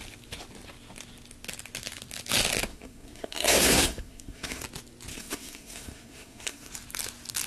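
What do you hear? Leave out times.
Hook-and-loop straps of a heavy-duty leg stabilizer brace being pulled open and pressed shut: a series of tearing sounds.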